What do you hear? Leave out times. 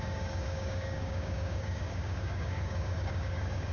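Amtrak Empire Builder's two GE Genesis diesel-electric locomotives working under load as they pull the train across a steel railway bridge: a steady low engine rumble with a faint steady whine.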